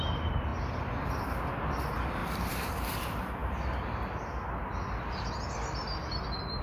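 Wild birds chirping outdoors: a short high chirp just after the start and a run of twittering notes near the end, over a steady low rumble and hiss.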